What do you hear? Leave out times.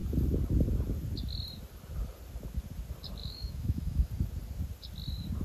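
Wind rumbling and buffeting on the microphone.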